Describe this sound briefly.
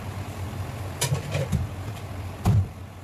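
Chicken and onions frying in a pan on a gas stove, a steady sizzle over a constant low hum.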